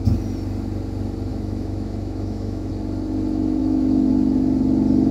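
Steady mechanical hum of workshop equipment, made of several low tones, growing louder over the last two seconds, with one short click just after the start.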